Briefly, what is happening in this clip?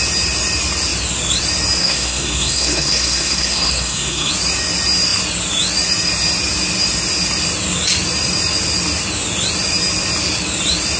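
Toy RC helicopter's small electric motors and rotors whining high.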